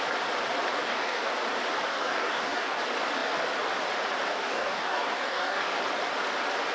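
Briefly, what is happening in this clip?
Small river running over rocks in shallow riffles: a steady, even rush of water.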